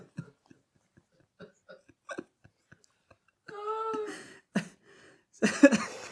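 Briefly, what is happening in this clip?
Men laughing hard.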